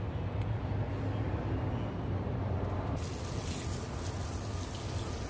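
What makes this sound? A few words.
water hose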